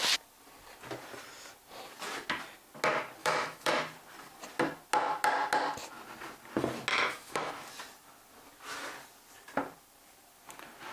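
Irregular wooden knocks, taps and short scrapes as domino-jointed oak table parts are handled and pushed together in a dry fit.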